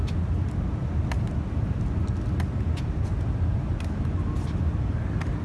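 Aluminium underarm crutches and footsteps on wet pavement: irregular sharp clicks and taps, about one or two a second, over a steady low street rumble.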